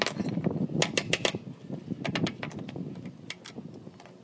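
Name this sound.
hammer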